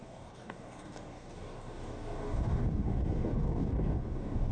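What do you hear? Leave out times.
A 2012 four-ton Rheem Classic heat pump's outdoor unit running in heat mode, its steady hum growing louder as the microphone approaches.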